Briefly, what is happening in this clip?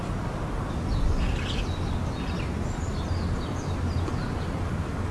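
Outdoor ambience at a pond: a low steady background rumble.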